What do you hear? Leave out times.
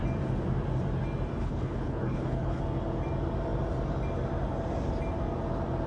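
HO scale model trains running on a layout: a steady mechanical hum with a few held tones.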